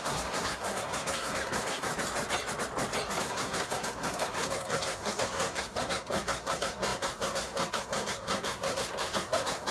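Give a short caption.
1899 Porter 0-4-0 steam locomotive running, heard from its cab: a steady rattling clatter of the running gear and wheels on the rails, with a hiss of steam.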